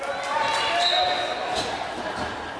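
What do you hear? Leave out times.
Voices calling out in a reverberant gymnasium, with a few dull thuds.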